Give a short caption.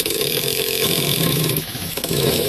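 Small stepper motors from old DVD drives whining as they drive the lead screws of a homemade CNC pen plotter. The pitch jumps between steady tones as each move changes speed, with brief pauses between moves.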